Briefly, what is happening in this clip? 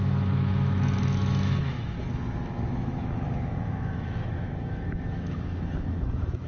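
Paramotor engine running with its propeller, its pitch shifting as the throttle changes.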